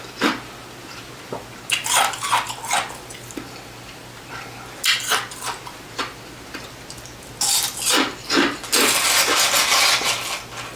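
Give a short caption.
Close-up eating sounds: spoonfuls taken from a plastic tub with a plastic spoon, with the spoon scraping and knocking the tub and chewing coming in crackly clusters.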